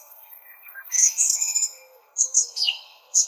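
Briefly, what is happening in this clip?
Birds chirping: many short, quick high chirps, several sweeping downward, in clusters with brief gaps.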